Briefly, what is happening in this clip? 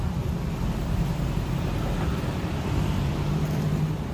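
Road traffic with a vehicle engine running close by, a steady low rumble.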